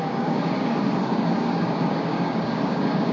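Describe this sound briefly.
Gas-fired glassblowing furnace running: a steady rushing noise from the burner and blower, with a thin steady tone running through it.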